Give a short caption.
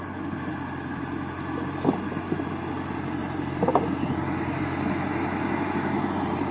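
Massey Ferguson farm tractor's diesel engine running steadily under load as it hauls a wagon across a field, growing slightly louder, with a few light knocks.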